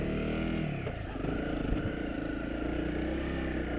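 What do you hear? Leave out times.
Honda CRF250 Rally's single-cylinder engine running under throttle as the motorcycle rides through soft sand. The engine note rises and falls.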